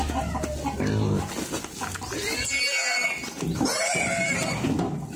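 A pig squealing while tied with rope and being handled: two high-pitched squeals, a longer one about two seconds in and a shorter one about four seconds in.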